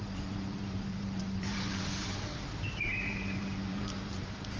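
An African grey parrot nibbling a nut held in its foot, its beak making faint clicks over a steady low hum, with a short high squeak about three seconds in.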